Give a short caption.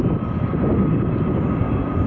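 Avro RJ100's four Lycoming LF507 turbofans at takeoff power during the takeoff roll.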